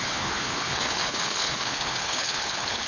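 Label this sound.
water sprayer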